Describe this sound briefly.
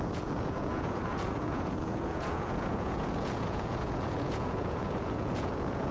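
Trophy-bug off-road race car driving fast over a desert dirt track, with steady engine, tyre and wind noise heard from on board.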